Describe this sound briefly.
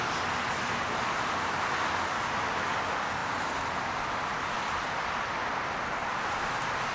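Steady, even noise of a Boeing 777-300ER's GE90 jet engines heard from a distance as the airliner slows on the runway after landing.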